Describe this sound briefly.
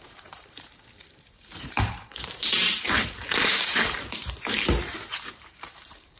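Hands squeezing, stretching and pressing a large lump of glossy slime, giving wet squishing sounds and pops of trapped air. The sounds come in stretches broken by brief pauses.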